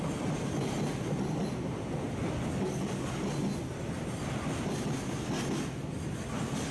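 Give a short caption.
Container flatcars of a long freight train rolling past: a steady rumble of steel wheels on the rails, with clicks as wheels cross rail joints.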